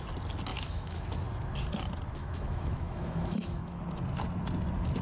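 A steady low outdoor rumble, with scattered clicks and two short thumps as fish are handled and shifted about in a plastic cooler.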